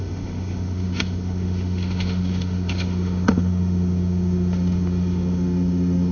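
A steady low hum under a steady high insect buzz, with a few light clicks and one sharp click about three and a half seconds in from handling a spinning rod and reel.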